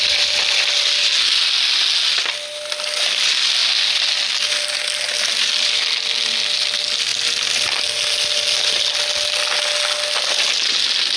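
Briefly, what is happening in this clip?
Vacuum cleaner running with a steady motor whine, crackling as it sucks up crunchy debris.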